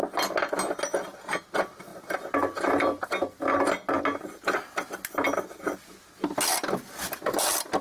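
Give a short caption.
Hand socket ratchet clicking in bursts of short strokes as a bolt is run in through a metal mounting bracket.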